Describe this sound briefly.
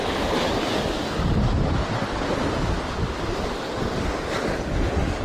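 Sea surf washing and breaking over a rocky shoreline, with wind buffeting the microphone.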